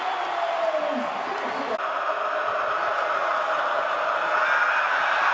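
Large football stadium crowd cheering a home-team touchdown, a dense, steady din of many voices. There is an abrupt edit about one and a half seconds in, after which the crowd noise carries on and swells slightly toward the end.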